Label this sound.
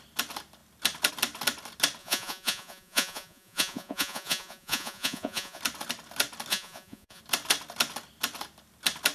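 clicking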